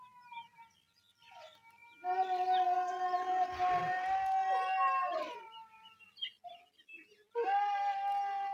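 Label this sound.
animal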